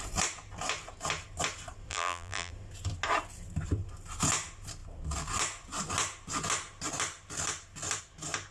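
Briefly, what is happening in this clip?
A knife dicing an onion on a plastic cutting board.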